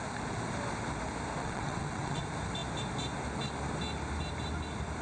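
Steady rush of water from a large fountain's many jets falling and splashing into its pool, with a few short high chirps in the middle.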